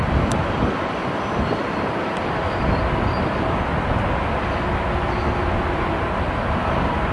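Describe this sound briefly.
Diesel freight trains passing.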